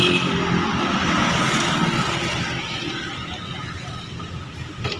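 A motor vehicle's engine running and fading away, its hum growing steadily quieter, with a single sharp click near the end.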